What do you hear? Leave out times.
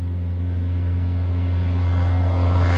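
A 1974 Cessna 172M's four-cylinder Lycoming engine and propeller at full takeoff power.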